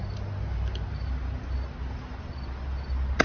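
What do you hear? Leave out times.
Outdoor ambience: faint insect chirps repeating in a regular rhythm over a low, steady rumble.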